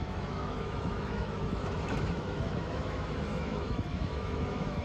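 Jeep Wrangler driving along a sandy dirt track: the engine runs at a steady pace under a continuous rumble of tyre and road noise.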